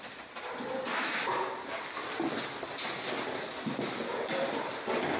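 A detection dog working over wooden scent boxes: short, noisy sniffs and scuffs of its paws on the boxes and floor, in separate bursts a second or so apart.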